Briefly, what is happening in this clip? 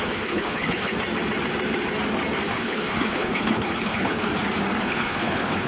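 Diesel engines of crawler excavators running steadily as they dig limestone rock.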